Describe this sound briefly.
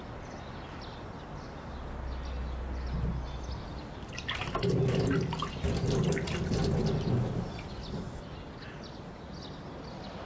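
Damascus kitchen knife blade being ground on a whetstone with rapid back-and-forth strokes.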